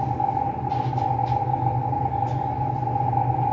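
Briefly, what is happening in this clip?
Steady machine hum made of a low tone and a higher tone.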